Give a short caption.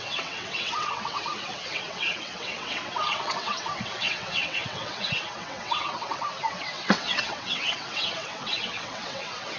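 Birds chirping steadily.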